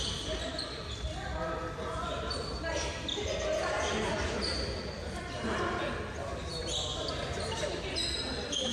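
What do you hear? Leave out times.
Busy sports-hall ambience in a large echoing hall: voices and chatter, balls bouncing and being struck on the wooden court with a few sharp knocks, and many short, high squeaks scattered throughout, typical of sports shoes on the floor.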